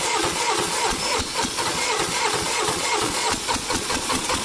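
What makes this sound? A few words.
diesel engine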